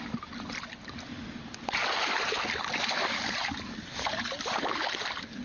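Hooked pike thrashing and splashing in shallow water at the bank as it is landed. The splashing comes in uneven bursts and is loudest from about one and a half seconds in.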